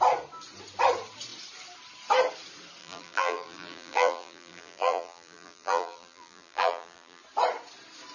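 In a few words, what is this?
dog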